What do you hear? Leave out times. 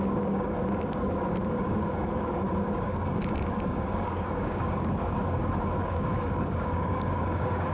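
Steady, loud rushing noise and hum of a road bicycle moving fast, picked up by a bike-mounted camera.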